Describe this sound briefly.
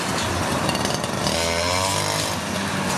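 Petrol brush cutter fitted with a homemade blade cut from a chainsaw bar, its engine revving up and down as the blade cuts grass and weeds.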